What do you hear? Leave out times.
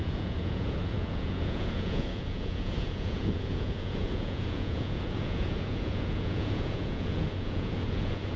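Wind rushing over the microphone of a motorcycle cruising at steady road speed, with the engine's constant low hum underneath.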